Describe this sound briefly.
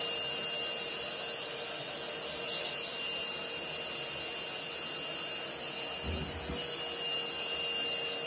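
Shop vac running steadily with its narrow hose sucking at hanging laundry, a constant whine over airflow hiss.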